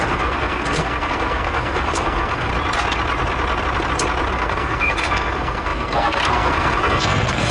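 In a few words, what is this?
engine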